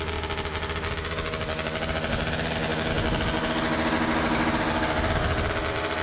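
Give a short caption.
Small 210cc two-stroke engine running through an unsilenced expansion-chamber exhaust, revving up and down a few times.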